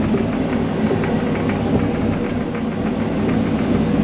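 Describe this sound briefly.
Farm loader's diesel engine running steadily while it moves a hitched trailer.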